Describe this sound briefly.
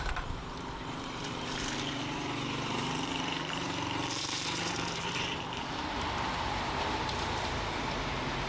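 A motor running steadily, its low pitch drifting up and down.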